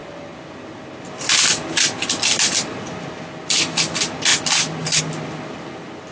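Dayan Lunhui 3x3 speedcube being turned by hand: two quick runs of plastic clacks as the layers are snapped round, the first about one and a half seconds in, the second about three and a half seconds in.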